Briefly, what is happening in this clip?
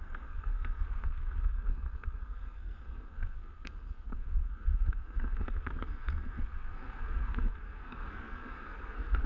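Wind buffeting the microphone of a GoPro on a mountain bike running fast downhill on dirt singletrack, with the bike rattling and clattering over bumps in quick runs of clicks and knocks.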